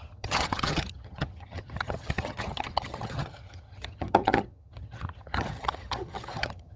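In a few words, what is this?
packaging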